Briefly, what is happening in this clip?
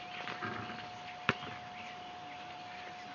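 Basketball bouncing on an outdoor court: a few separate sharp thuds.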